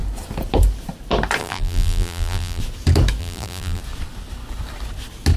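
A few light clicks and knocks from trading card packs and their box being handled and cut open on a table, two of them close together near the end.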